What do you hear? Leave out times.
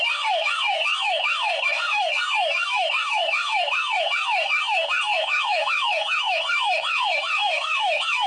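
HOMSECUR H700 burglar alarm panel's siren sounding, set off by a triggered motion sensor while the system is armed.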